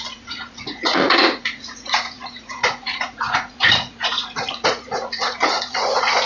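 Wire whisk beating a chunky raw egg mixture in a stainless steel mixing bowl: irregular wet sloshing with clicks of the wires against the steel, loudest about a second in and again near four seconds.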